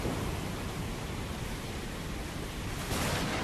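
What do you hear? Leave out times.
Thunderstorm soundscape: a steady, loud rush of storm noise with thunder rolling up several times.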